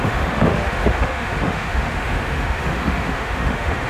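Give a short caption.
Road and wind noise inside a moving car: a steady rumble of tyres and air, with a few short knocks scattered through it.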